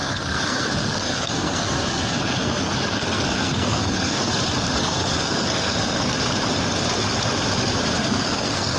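Floodwater rushing and churning steadily past a wooden railing, the overflow of a lagoon swollen by heavy rain.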